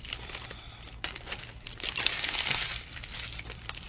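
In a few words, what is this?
card pack wrapper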